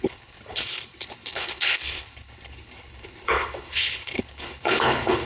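A few scattered scrapes and knocks, then from about four and a half seconds in, a spatula stirring and scraping around a stainless steel kadai, frying whole spices in oil.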